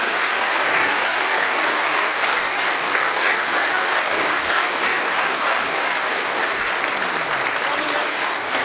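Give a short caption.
Concert audience applauding steadily.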